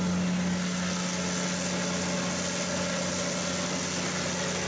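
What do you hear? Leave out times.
Cummins NT855-G6 six-cylinder diesel engine of a 275 kW generator set running steadily at constant governed speed, with no muffler on the exhaust.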